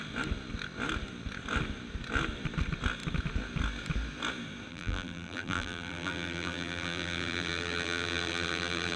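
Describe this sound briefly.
Suzuki motocross bike's engine heard close up from the bike during a race, its revs rising and falling with throttle and gear changes over rough ground, with wind buffeting the microphone.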